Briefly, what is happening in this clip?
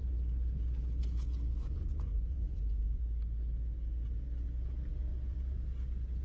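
A car driving slowly on a rutted dirt road, heard from inside the cabin.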